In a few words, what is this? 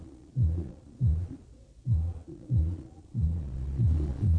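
neighbour noise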